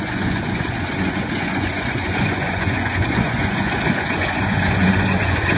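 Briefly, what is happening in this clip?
Kubota crawler combine harvester running as it cuts and threshes rice, a continuous engine and machinery drone with a steady low hum.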